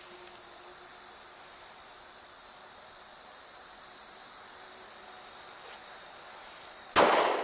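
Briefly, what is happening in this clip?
Walther PPS 9mm pistol fired in failure-drill strings.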